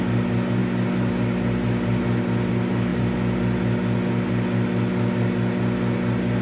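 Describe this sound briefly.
Microwave oven running: a steady, loud electrical hum with the noise of its cooling fan.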